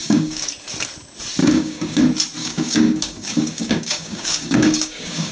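Upturned plastic washing-up bowl scraping and juddering across a vinyl floor in uneven short bursts as a ferret underneath pushes it along.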